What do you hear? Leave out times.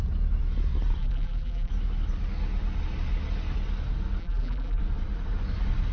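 Vehicle engine running at low speed with road rumble, heard from inside the cab.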